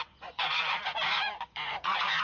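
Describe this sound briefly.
A small flock of domestic geese honking over and over in close runs, with a few short pauses between bursts.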